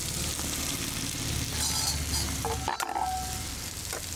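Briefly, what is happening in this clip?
Sliced onions frying in hot oil with garlic and ginger, sizzling steadily while being stirred until they soften, with a few short clicks along the way.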